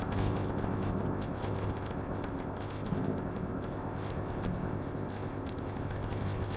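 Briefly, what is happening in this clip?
Wind buffeting the microphone of a camera riding along on a moving bicycle, a steady rushing noise strongest in the low end, with a few faint clicks.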